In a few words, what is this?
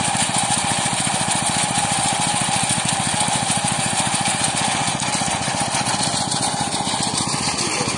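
rice thresher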